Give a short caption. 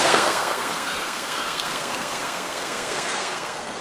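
Strong wind and choppy lake waves on the shore.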